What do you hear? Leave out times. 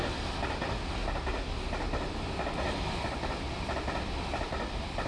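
A long train of Network Rail ballast hopper wagons rolling past close by: a loud, steady rumble and clatter of wagon wheels on the track.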